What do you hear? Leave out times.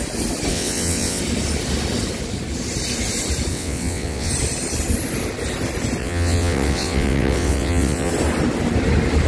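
Double-stack container well cars of a freight train rolling past: a steady rumble of steel wheels on rail with some clickety-clack.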